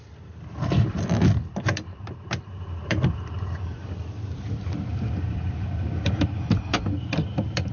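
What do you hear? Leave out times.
Steady hum of vehicles in the surroundings.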